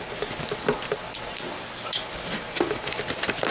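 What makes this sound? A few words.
box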